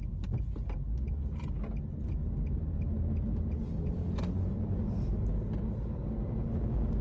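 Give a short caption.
Car cabin noise while driving: the steady low rumble and hum of the engine and tyres on the road, heard from inside the car, with a few scattered sharp clicks.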